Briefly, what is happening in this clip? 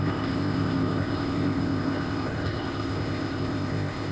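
Riehle torsion testing machine running with a steady electrical hum while its loading dial is turned, slowly applying twisting load to a steel test bar.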